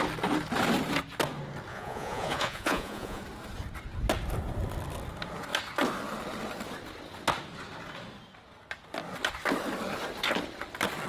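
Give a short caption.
Skateboard being ridden on a concrete ledge and plaza ground: wheels rolling on rough concrete, sharp tail pops and board landings slapping down, and the trucks scraping along the ledge's edge.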